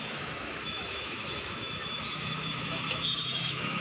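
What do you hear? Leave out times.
Steady noise of a busy roadside food stall: parathas deep-frying in a wok of hot oil, with street traffic behind.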